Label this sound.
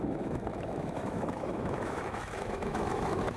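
skateboard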